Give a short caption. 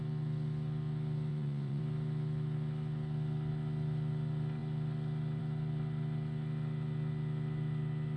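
Mercury 15 hp outboard motor running at low throttle.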